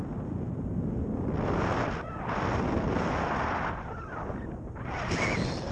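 Wind buffeting an action camera's microphone in paraglider flight: a loud rushing noise that swells and eases in gusts.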